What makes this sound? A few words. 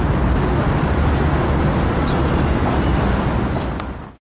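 city ambience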